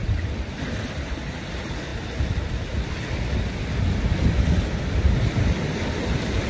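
Wind buffeting the microphone, a loud gusting low rumble.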